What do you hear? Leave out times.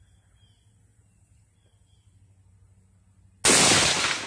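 Two rifle shots from a DPMS Oracle Panther AR-15 in .223, firing 55-grain full metal jacket rounds.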